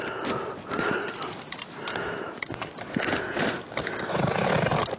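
A small knife scraping and slitting packing tape on a cardboard box, with the crackle of tape and card being peeled and handled. There is a louder scraping stretch about four seconds in.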